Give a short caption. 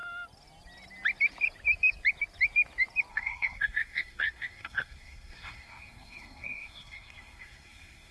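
Coyote howling and yipping: a string of high, wavering cries that bend up and down.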